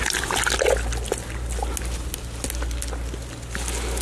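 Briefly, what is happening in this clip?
Hands groping in a shallow hole of muddy water, sloshing and splashing in irregular bursts.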